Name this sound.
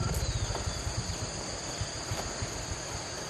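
insects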